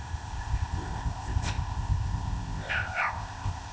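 Dutch shepherd giving two short, high yips in quick succession about three seconds in. A single sharp click comes a little before.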